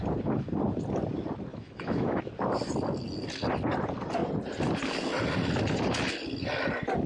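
Mountain bike ridden over a bumpy dirt trail: an uneven clatter of knocks and rattles from the bike and tyres over the ground, with wind on the microphone.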